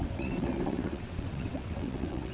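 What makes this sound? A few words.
gull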